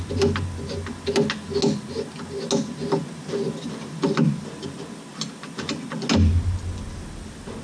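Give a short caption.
Irregular clicks and taps of a small hand tool and parts against the plastic and metal linkage of a Mercedes SLK230 Vario roof's flip shelf, with a few louder dull knocks.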